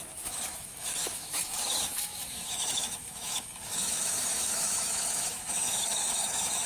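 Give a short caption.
An MN99S scale RC crawler driving through a shallow muddy stream: its small electric drive motor whining while the tyres churn and splash the water. The sound is uneven.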